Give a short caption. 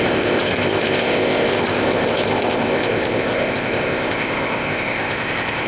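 Wind rushing over a camera on a moving motorcycle, with the Buell 1125R's V-twin engine running underneath.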